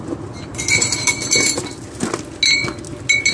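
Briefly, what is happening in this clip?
Metal clinking and clanking: a string of sharp knocks and rattles, some with a brief ringing tone, over a steady low hum.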